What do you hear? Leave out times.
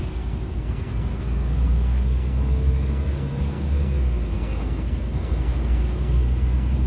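Onboard a Scania N230UD OmniCity double-decker bus with a ZF automatic gearbox: the engine and running gear rumble steadily while the bus is under way. The engine note rises and falls a few times.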